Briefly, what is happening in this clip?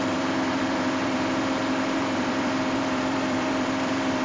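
Freshly rebuilt engine of a 1982 Ford F-150 running steadily at a fast idle to break in its new flat-tappet camshaft.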